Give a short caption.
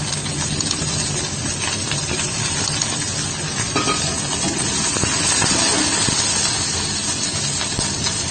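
Chopped onions and curry leaves sizzling in hot oil in a kadai while they sauté, with scattered scrapes and taps of a perforated steel spatula stirring them.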